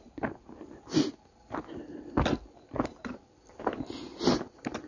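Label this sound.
footsteps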